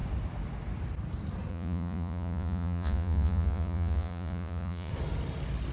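Steady low rumble, a little stronger for a second or so near the middle, with a faint click about three seconds in.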